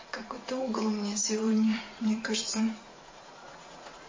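A woman speaking softly for about three seconds, with faint scratching of a coloured pencil on paper.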